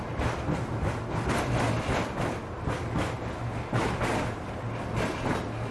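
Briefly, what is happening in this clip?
Tram pulling away and gathering speed.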